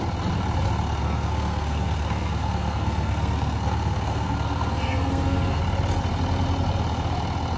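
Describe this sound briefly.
Diesel engine of heavy earthmoving machinery running steadily, its note shifting several times as the load changes.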